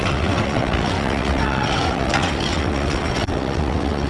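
Wooden roller coaster's PTC train running along its wooden track: a steady rumble with a few sharp clacks, the clearest about two seconds in.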